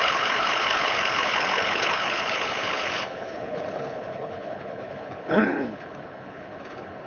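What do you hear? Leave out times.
A vehicle's engine idling steadily.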